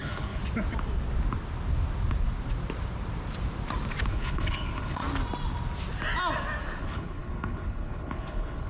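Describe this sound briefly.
Tennis balls struck by rackets and bouncing on an outdoor hard court during a doubles rally.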